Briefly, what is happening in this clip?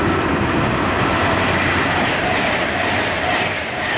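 Class 390 Pendolino electric train passing at speed.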